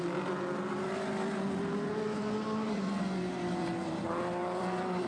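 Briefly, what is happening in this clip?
Vintage speedway sprint car engines running on a dirt oval. The drone is steady, and its pitch rises and falls gently as the cars circle.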